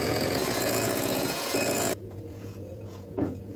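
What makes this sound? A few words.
hand mixer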